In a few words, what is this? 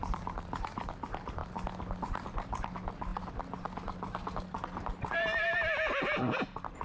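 horse hooves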